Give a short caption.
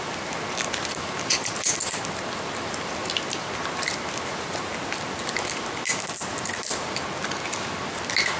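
Italian Greyhound puppy chewing popcorn taken from a hand: faint, irregular crisp crunches with quiet gaps between them.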